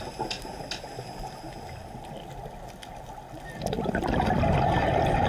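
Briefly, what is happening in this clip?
A scuba diver breathing through a regulator underwater.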